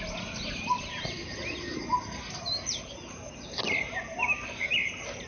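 Several birds chirping and calling, with quick high chirps and one bird repeating a short, lower note about once a second. A single sharp click comes about three and a half seconds in.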